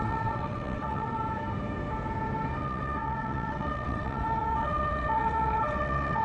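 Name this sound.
police siren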